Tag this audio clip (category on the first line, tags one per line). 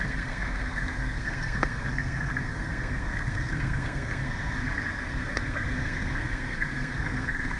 Soundscapes > Nature
nature
field-recording
alice-holt-forest
weather-data
data-to-sound
modified-soundscape
natural-soundscape
phenological-recording